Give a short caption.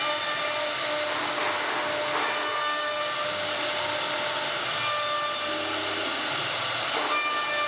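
CNC router's high-speed spindle whining steadily as its bit cuts into an MDF sheet, with a continuous hiss of cutting underneath; the whine's pitch shifts slightly now and then as the load changes.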